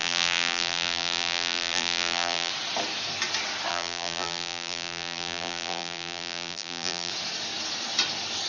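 Chicken pieces and onions sizzling in hot oil in an aluminium kadhai, stirred with a spatula that scrapes and knocks against the pan. There is a sharp clack about six and a half seconds in.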